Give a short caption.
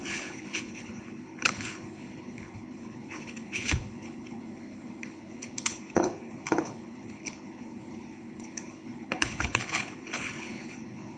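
Scattered light clicks and taps of hand pliers bending thin 0.6 mm stainless steel wire into a clip, a dozen or so short ticks spread out with small pauses between, over a faint steady hum.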